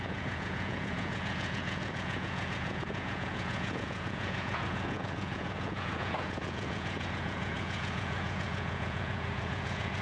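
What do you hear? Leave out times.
GE C36-7i diesel-electric locomotive's diesel engine working as it pulls a freight train away from a standstill at walking pace: a steady, deep engine drone that grows slowly louder as the locomotive draws near.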